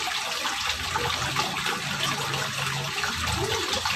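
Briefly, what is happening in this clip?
Water from a stone wall fountain running down the wall and splashing into a small terrace pond, a steady trickling and splashing.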